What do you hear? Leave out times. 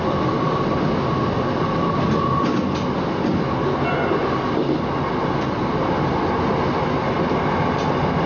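Shin-Keisei 8000 series electric train running steadily, heard from the cab. Wheels roll on the rails with occasional short clicks over rail joints, and a steady whine sits over the running noise.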